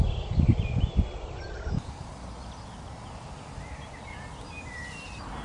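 Wind buffeting the microphone in irregular low rumbles for about two seconds, then a quieter outdoor background, with several small birds chirping and singing faintly throughout.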